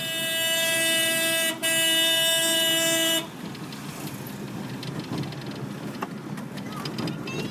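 Vehicle horn sounding close and loud in two long blasts separated by a brief break a little under one and a half seconds in, with a lower second tone joining part of the way through. After that, the engine and road noise of the vehicle moving through traffic.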